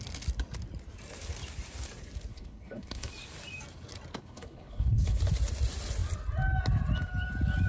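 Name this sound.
chicken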